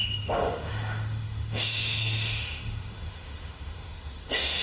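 A woman breathing hard during crunches: two forceful breaths out about two and a half seconds apart, with a brief voiced grunt about half a second in.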